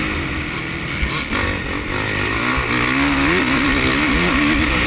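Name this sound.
dirt bike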